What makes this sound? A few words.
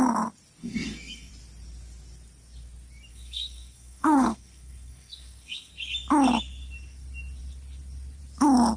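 coucal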